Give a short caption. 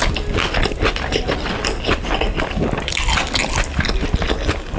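Close-miked eating sounds of chicken curry and rice: biting and chewing.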